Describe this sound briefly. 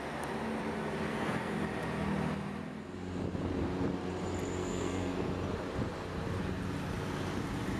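Heavy diesel engines of a tour bus and box trucks running under load as they climb a hill, with the engine sound changing abruptly at a couple of edits.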